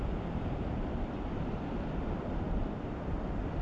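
Loud, steady rush of wind on the microphone mixed with ocean surf breaking on the beach.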